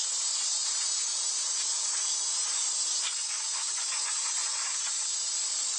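A chorus of cicadas giving a steady, shrill, sizzling drone, starting abruptly at the very beginning.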